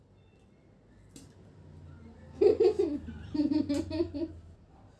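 A woman and a girl laughing together in loud, pulsing bursts for about two seconds, starting about two and a half seconds in.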